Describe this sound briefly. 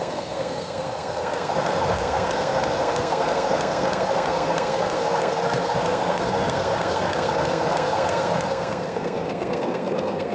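5-inch-gauge live-steam model of an Andrew Barclay 0-4-0 well tank locomotive running on rollers, its wheels and valve gear turning fast: a rapid, even mechanical clatter with steam hiss.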